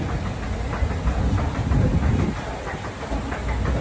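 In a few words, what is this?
escalator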